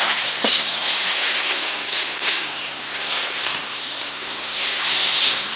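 Footsteps crunching on gravel as someone walks with the camera, with a few short, high bird chirps about half a second in.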